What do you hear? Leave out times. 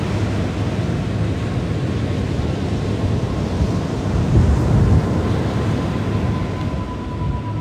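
Ocean surf breaking and washing up the beach, a steady rushing noise that swells and eases as each wave comes in. A faint steady tone slowly falls in pitch across most of the clip.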